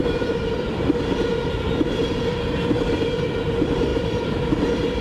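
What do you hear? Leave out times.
Empty open-top coal cars of a freight train rolling steadily past, their wheels rumbling and clacking over the rail. A steady metallic whine from the wheels runs over the rumble.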